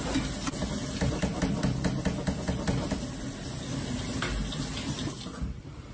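Cold tap water running into a stainless-steel mesh strainer of canned black beans while a hand stirs them, with quick clicks and rattles of the beans against the metal. The water shuts off about five and a half seconds in.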